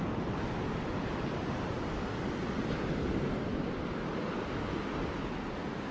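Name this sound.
ocean waves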